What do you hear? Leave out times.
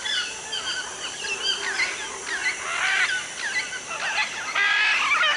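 Tropical rainforest dawn chorus: many birds calling and chirping at once.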